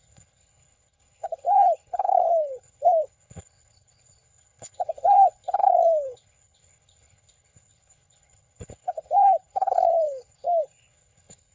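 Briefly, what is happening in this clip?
Spotted dove cooing.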